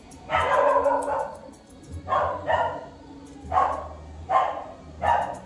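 A dog barking, a series of short barks roughly a second apart, the first one longer.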